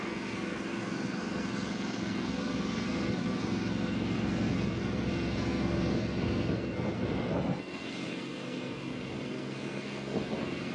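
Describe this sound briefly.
Heavy semi truck diesel engine idling with a steady low throb.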